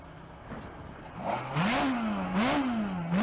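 Ferrari 430 Scuderia's 4.3-litre naturally aspirated V8 idling, then revved three times from about one and a half seconds in, each blip rising sharply and sinking back, about a second apart.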